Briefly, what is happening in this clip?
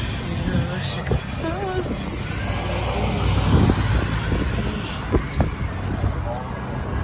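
Street traffic.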